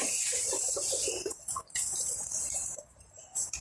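Rustling and a few light knocks as a backpack is swung onto the shoulders and its straps settled.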